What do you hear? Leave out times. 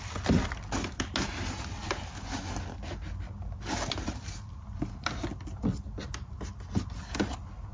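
Handling noises of a pair of sneakers and their cardboard shoebox: rustling wrapping with a scatter of taps and knocks.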